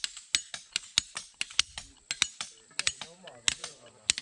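Rapid, repeated sharp knocks, about three a second, with a voice talking briefly in the middle.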